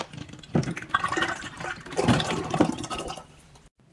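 Laundry liquid poured from a plastic bottle into a glass dispenser jar, gurgling and splashing unevenly as it fills. The pour tails off about three seconds in, and the sound cuts off sharply just before the end.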